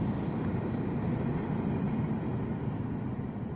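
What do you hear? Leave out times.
Freight train of tank cars rolling past on the rails.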